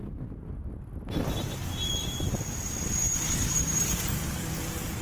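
Motorcycle ride through city traffic: a steady low rumble of engine and road noise with wind buffeting the microphone. About a second in, the sound turns brighter and fuller, and a thin high whistle runs for about two seconds in the middle.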